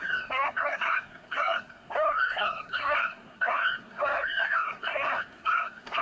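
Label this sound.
dog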